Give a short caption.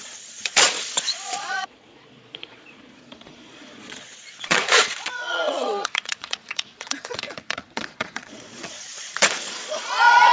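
Skateboard tricks on wooden skatepark ramps.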